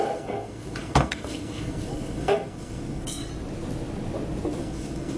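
Steady restaurant room hum with a few short clinks and knocks of dishes and cutlery on the table, the sharpest about a second in.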